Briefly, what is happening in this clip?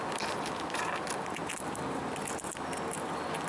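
Grey squirrel eating close by, heard as irregular small clicks and ticks of nibbling, over a steady faint hiss.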